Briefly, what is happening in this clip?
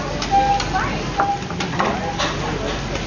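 Vegetables and rice sizzling on a teppanyaki steel griddle while metal spatulas stir and toss them, with many sharp clicks and scrapes of spatula on the hot plate over a steady frying hiss.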